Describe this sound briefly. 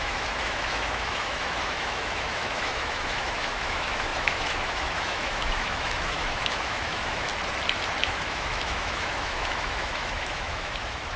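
Steady rain falling, an even hiss with a few sharper drop ticks now and then.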